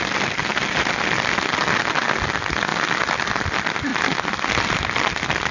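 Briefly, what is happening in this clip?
Hail shower.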